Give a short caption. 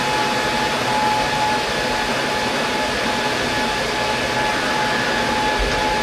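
Steady hum and hiss of running shop equipment with a constant whine.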